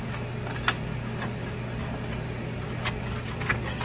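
A few light clicks and taps of a metal spatula against a metal baking pan as pieces of baked biscotti slab are lifted out, the sharpest about half a second in and a cluster near the end, over a steady low hum.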